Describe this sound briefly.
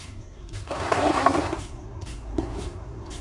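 Small compressed-air spray gun hissing in short, irregular bursts as its trigger is pulled on and off, spraying spray-on chrome solution, with a low steady hum underneath.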